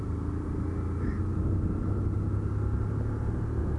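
Motorcycle engine running steadily while riding at cruising speed, a low even hum with road noise.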